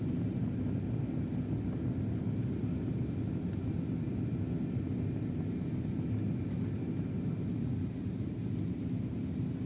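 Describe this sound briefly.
Jet airliner cabin noise in flight, heard from a window seat: a loud, steady low rumble of engines and airflow with a faint even hum in it.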